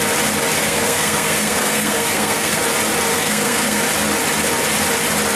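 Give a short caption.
Wheel-on turbo trainer whirring steadily under the rear tyre of a pedalled time-trial bike: an even rushing whir with a constant hum.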